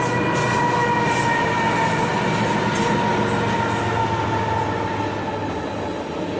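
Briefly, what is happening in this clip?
Freight train's tank cars and gondolas rolling past at close range: a steady, loud rumble and clatter of steel wheels on rail.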